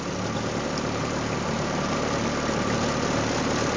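Outboard motor of a coaching launch running steadily, a low even hum with a hiss of wind and water over it.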